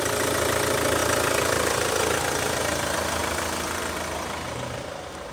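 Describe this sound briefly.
Holden Captiva's 2.2-litre turbo diesel engine idling steadily with the bonnet open.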